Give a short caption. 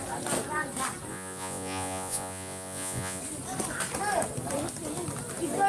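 Scattered, distant shouts and calls from football players and onlookers during a match, with no voice close to the microphone.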